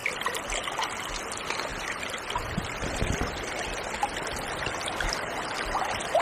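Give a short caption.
Fast, shallow river water running and trickling steadily.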